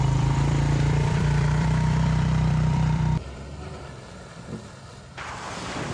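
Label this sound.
ATV engine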